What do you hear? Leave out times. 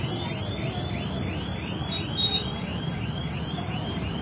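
Road traffic noise: a steady wash of vehicles.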